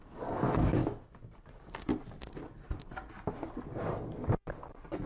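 Cardboard product box being handled and its lid opened: a louder scuff about half a second in, light rubs and taps, and a sharp knock near the end.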